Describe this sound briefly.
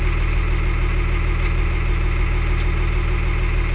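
M35A2 deuce-and-a-half's multifuel diesel engine, heard from inside the cab.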